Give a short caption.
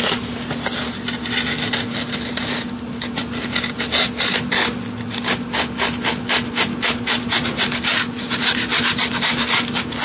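Utility knife blade cutting through the foam of an RC flying wing in short back-and-forth sawing strokes, slicing a thin layer off the bottom of the bay.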